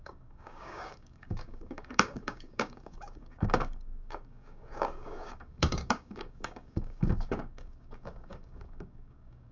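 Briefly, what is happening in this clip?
Plastic wrapping being cut and torn off an aluminium card briefcase with a small blade, crinkling and tearing in irregular bursts, with scattered sharp clicks and knocks from the metal case being handled.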